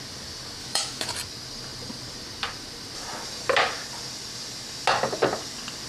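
Utensil clinking and tapping against a glass mixing bowl as shredded beef and minced garlic are dropped in: a few short, sharp clinks, some in quick pairs, over a faint steady hiss.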